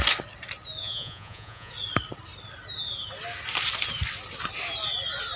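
Birds calling in an orchard: many short, high chirps that each fall in pitch, repeated every half second or so, with some lower warbling calls from other birds. A few sharp knocks, the loudest right at the start and another about one and a half seconds in.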